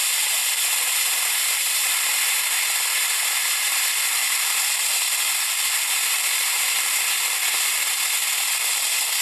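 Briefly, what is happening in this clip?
Dental implant handpiece drilling with a steady high whir and hiss, marking the implant site in the bone of a jaw model.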